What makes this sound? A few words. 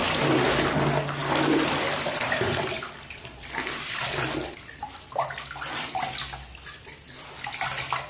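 hand washing clothes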